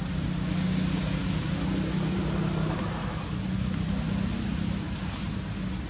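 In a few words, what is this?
engine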